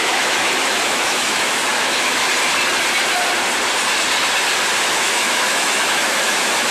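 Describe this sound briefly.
Heavy freight train of tank wagons rolling past close by: steel wheels on the rails make a loud, steady rolling noise.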